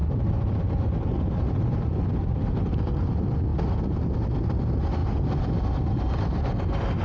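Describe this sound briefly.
KTM Duke 390's single-cylinder engine accelerating through the gears.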